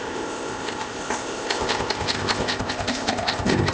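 A heavy-duty long-arm sailmaker's sewing machine (9366HM) starts stitching about a second in, its needle going through sailcloth with an even clicking rhythm of about six stitches a second.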